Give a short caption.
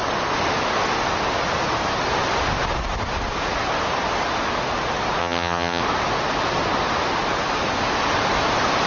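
Hurricane-force wind with driving rain, a loud steady rush of noise on the microphone that swells slightly in gusts.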